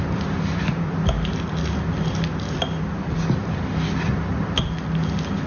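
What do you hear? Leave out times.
Wooden rolling pin rolling out a stuffed paratha dough on a wooden board, with scattered light clicks and knocks as the pin moves, over a steady low hum.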